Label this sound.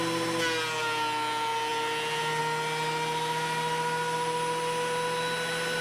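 thickness planer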